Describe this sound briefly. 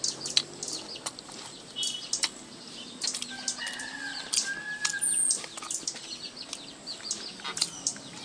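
Chewing and lip-smacking of a man eating rice by hand: a scattered run of small wet clicks. Birds chirp in the background.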